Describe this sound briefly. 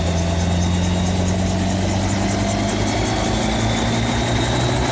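Sicare SVH-4 training helicopter running on its fixed platform, loud: a steady engine note with the fast, even chop of the spinning main rotor.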